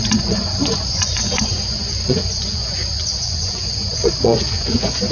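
Steady high-pitched insect chorus of crickets or cicadas, holding two even tones, with a few faint sharp clicks in the first couple of seconds.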